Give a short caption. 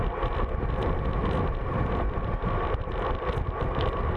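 Wind rush and road noise on a road-bike-mounted GoPro Hero 3 while riding, steady throughout, with frequent small knocks from the bike going over the road surface and a steady hum in the noise.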